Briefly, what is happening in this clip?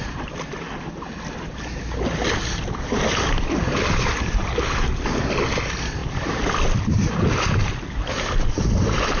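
River water rushing and splashing around a kayak running rough water.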